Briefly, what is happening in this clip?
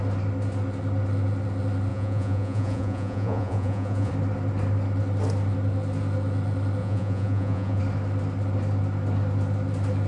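ED9M AC electric train running, heard from inside the passenger car: a steady low hum with a ladder of even tones above it, and scattered clicks and knocks.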